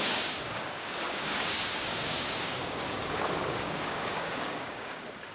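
Ocean surf breaking over a rocky shore. A wave crashes at the start, a second surge of wash follows about a second and a half later, and the noise dies down near the end.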